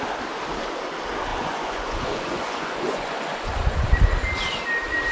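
Shallow river running over a stony bed: a steady rush of moving water. About two-thirds of the way through, wind starts buffeting the microphone.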